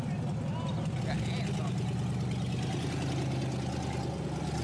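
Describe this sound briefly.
Motor vehicle engine running close by in street traffic.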